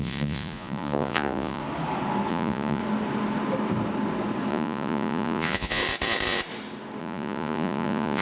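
Welder arc crackling as a cut in a steel bracket is welded up, with two louder bursts: one about five and a half seconds in lasting about a second, and a shorter one near the end. A steady low hum runs underneath.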